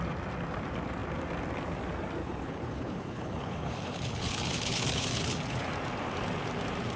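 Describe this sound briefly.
Automatic soft-touch car wash heard from inside the car: water spraying and soapy cloth strips washing over the body and windows, a continuous rushing.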